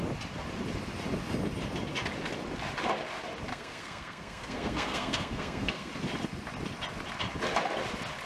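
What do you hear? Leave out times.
High-reach demolition excavator tearing down a brick building: the machine's engine running under load, with intermittent crunches and clatter of masonry breaking and falling, and wind buffeting the microphone.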